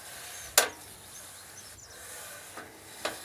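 Paper towel rubbing and wiping across a dimpled grill plate, clearing off coarse dirt and grease after grilling, with several short sharp scratchy sounds, the loudest about half a second in.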